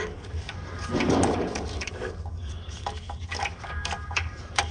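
Gloved hands working a switch bracket and hardware inside a forklift's frame: scattered small clicks and knocks, with a short louder rustle about a second in.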